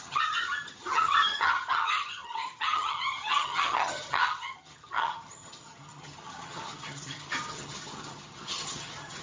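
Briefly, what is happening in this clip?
Several small caged dogs yipping, barking and whining in quick, overlapping calls at feeding time as a bowl of dry food is brought to them.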